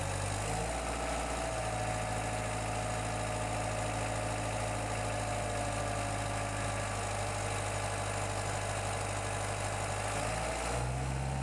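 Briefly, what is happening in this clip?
International Harvester Neuss-built diesel engine of a backhoe loader running shortly after a cold start, without glow plugs, intake heater or ether, on a freshly re-timed injection pump.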